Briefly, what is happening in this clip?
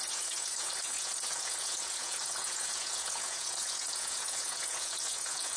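Water gushing steadily into the tub of a Brastemp Ative 11 kg top-load washing machine as it fills, heard directly through the open lid.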